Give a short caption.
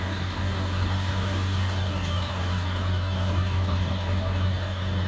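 Ford 7.3 L Powerstroke V8 turbo diesel idling steadily.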